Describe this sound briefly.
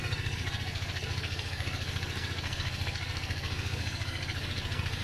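Sawmill bandsaw running steadily as its blade rips lengthwise through a teak log: a constant low machine drone with a dense, even rushing noise from the cut.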